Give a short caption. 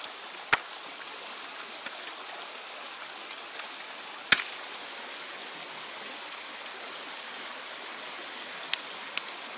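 Steady rush of flowing stream water.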